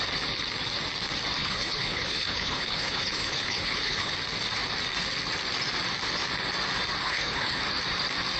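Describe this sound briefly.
Steady hiss of heavy rain pouring onto floodwater.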